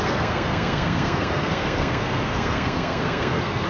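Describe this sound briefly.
An Airbus A321 airliner's jet engines during landing, heard as a steady, noisy rumble.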